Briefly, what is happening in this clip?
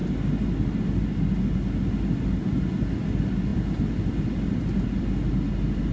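Steady cabin noise of a Boeing 737-700 descending toward landing, heard from a rear window seat. The CFM56-7B engines and the airflow make a deep, even rumble.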